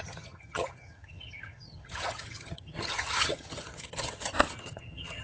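Shallow creek water splashing and sloshing in several short bursts as a hand reaches in among the stones and feet wade at the water's edge.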